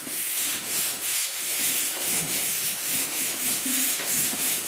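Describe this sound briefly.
Handheld whiteboard eraser rubbing across a whiteboard in repeated quick wiping strokes, a faint scratchy hiss.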